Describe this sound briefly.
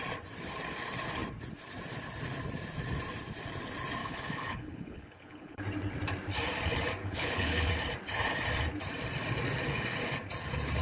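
Wood lathe running, with the rasping of wood being cut away on the spinning piece and a steady whine from the machine.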